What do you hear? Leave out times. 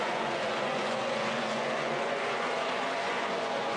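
A pack of IMCA Stock Cars racing, their V8 engines running hard together in a loud, steady drone of several overlapping engine notes.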